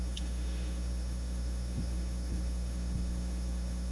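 Steady electrical mains hum, with a single brief click about half a second in.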